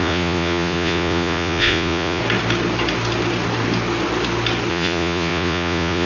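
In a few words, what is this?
clicks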